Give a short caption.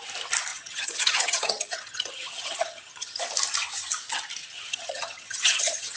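Water sloshing and splashing in a stainless steel basin as a block of clay soil is dunked and worked by hand, in irregular bursts.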